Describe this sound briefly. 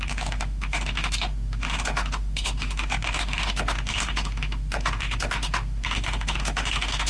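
Fast continuous typing on three mechanical keyboards in turn, with a short break between each. First a DSI Mac Modular with Cherry MX Brown switches.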